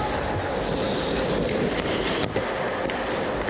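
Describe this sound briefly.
Ice hockey play right at the goal: skates scraping the ice, and sticks and puck clattering, over a steady rushing noise, with a few sharp clacks.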